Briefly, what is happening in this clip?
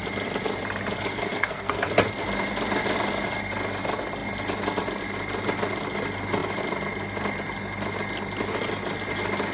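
Benchtop drill press running steadily with a constant hum and a high whine, while its bit drills pilot holes into Tasmanian oak hardwood. A few short sharp clicks stand out over the running sound.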